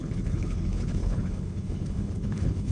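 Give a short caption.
Car driving at a steady speed, engine hum and tyre and road noise heard from inside the cabin.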